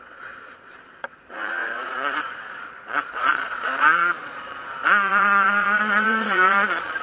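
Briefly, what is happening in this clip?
Yamaha YZ125 single-cylinder two-stroke motocross bike engine at high revs, the pitch wavering as the throttle works over the track.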